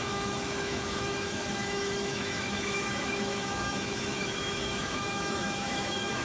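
Stone-carving CNC router spindle running steadily as its bit carves sandstone: an even whine made of several steady tones over a constant hiss.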